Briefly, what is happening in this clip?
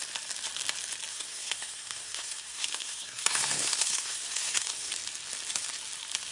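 Whole trout sizzling in oil in a cast-iron skillet, a steady hiss full of small crackles.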